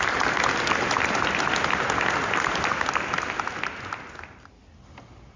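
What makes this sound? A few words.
applause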